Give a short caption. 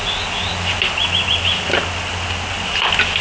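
Light plastic clicks and taps from handling an oil squirt bottle.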